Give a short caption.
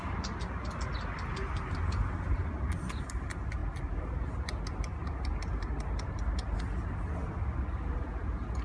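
Light, irregular clicking and rustling close to the microphone as a hand strokes a cat inside a fleece-lined cat bed, over a steady low rumble.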